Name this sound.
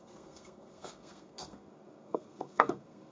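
drill press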